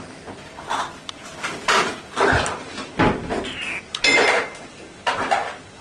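Household clatter: a series of sharp clinks and knocks, the loudest about two seconds in and again about four seconds in, with lighter rattling between them.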